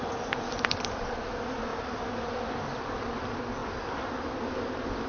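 Honey bees buzzing in a steady, dense hum around an open nuc box full of frames, with a few light clicks about half a second in.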